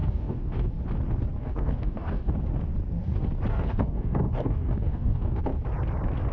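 Wind buffeting the microphone, with the rush and splash of water along the hull and wake of a McConaghy/Mills 41 racing yacht sailing at speed. The sound is a steady, heavy rumble broken by many short splashes.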